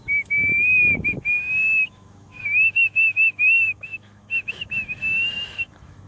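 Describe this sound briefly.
A person whistling a tune: a clear, wavering whistle in short phrases of quick and held notes with gaps between them.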